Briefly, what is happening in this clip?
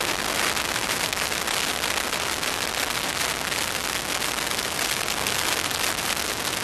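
Steady, loud rush of wind and road noise on the microphone in the open cockpit of a Kawasaki ZX-10R-engined MK Indy R driven at speed on track, with the engine sound mixed into the hiss.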